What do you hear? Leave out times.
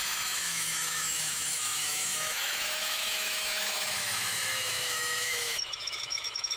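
Power tools at work in several short clips cut together.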